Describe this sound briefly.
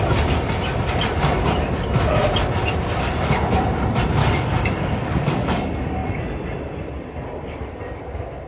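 Freight train of tank wagons rolling past, its wheels rumbling and clicking on the rails. The sound holds steady.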